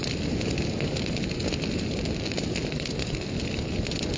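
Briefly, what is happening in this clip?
Irregular sharp crackles and pops as an advancing lava flow burns into leaves and grass, over a steady low rushing noise.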